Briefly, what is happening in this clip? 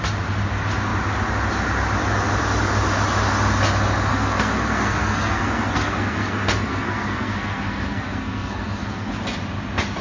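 Bangladesh Railway intercity passenger train pulling out of the station: a steady low drone and rumble of the train rolling past, with wheels clicking over the rail joints.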